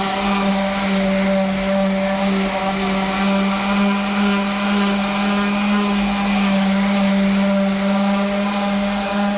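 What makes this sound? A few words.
orbital sander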